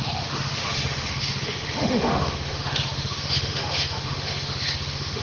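A motorcycle engine running steadily close by, with even rapid low pulses, and people's voices breaking in briefly about one and a half seconds in.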